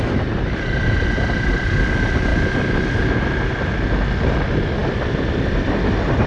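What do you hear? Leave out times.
Honda CRF250L's single-cylinder four-stroke engine pulling the bike up to speed on the road.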